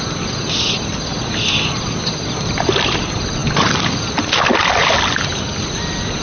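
Shallow water splashing as a hooked redfish thrashes at the surface beside the angler's legs, with the loudest splashes about three and a half and four and a half seconds in. A steady high-pitched insect drone runs underneath.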